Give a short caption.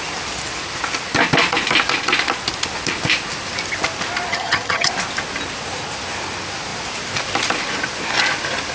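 A raw salmon head being handled and rubbed with salt on a wooden cutting board: wet slaps and sharp clicks.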